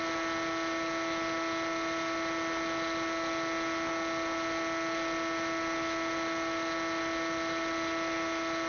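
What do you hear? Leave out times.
Electric motor and propeller of a Skywalker FPV plane running at steady cruise power, heard from on board as one steady drone with overtones over a constant hiss.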